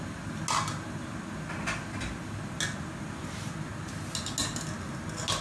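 Metal potato masher knocking and scraping in a stainless steel pot of boiled potatoes being mashed: a few scattered clinks at first, then about three quick strikes a second near the end.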